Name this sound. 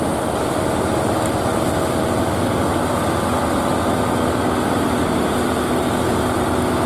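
boat engine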